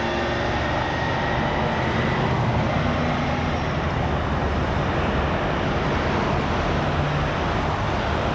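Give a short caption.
Steady road-traffic noise with a motor vehicle's engine running, its low note stepping up and down in pitch several times.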